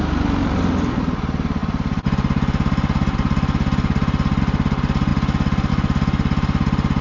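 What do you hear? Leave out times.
Portable band sawmill's gasoline engine running steadily while the blade cuts through a frozen red oak log.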